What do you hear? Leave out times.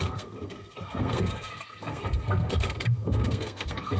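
Wind and water noise on an open fishing boat at sea.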